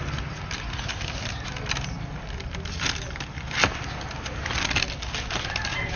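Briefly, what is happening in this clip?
Rustling and clicking of packaging being handled.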